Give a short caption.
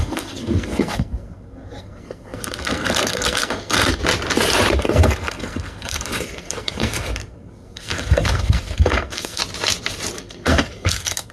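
A motherboard being unboxed by hand.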